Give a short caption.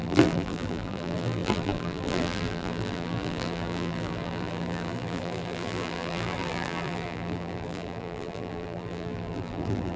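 Cabin sound of a Scania K320 IA articulated bus driving in traffic: steady engine and road noise.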